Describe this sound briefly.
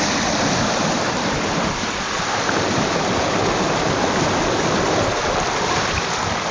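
River rapids rushing over ledge rock close by.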